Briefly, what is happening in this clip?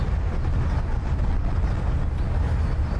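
Loud, steady low rumble of wind buffeting the microphone, with no distinct engine note.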